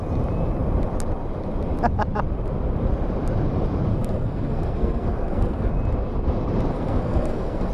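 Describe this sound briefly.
Wind rushing over the camera microphone with road noise from a small motorbike riding along a paved path.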